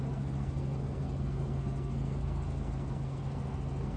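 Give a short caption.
Helicopter in flight heard from inside its cabin: the steady drone of the engine and rotor, with a strong constant low hum under a rushing noise.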